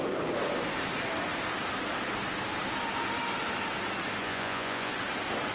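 Steady, even hiss of room noise in a large hall. A low murmur of voices fades out about half a second in.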